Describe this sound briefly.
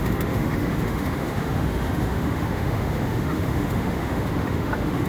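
Ocean surf: a steady rush of waves washing in.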